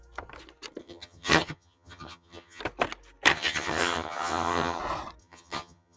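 Cardboard and plastic packaging being handled: scattered crackles and taps, a sharp crack about a second in, then a second or two of scraping as the plastic tray slides out of the cardboard box.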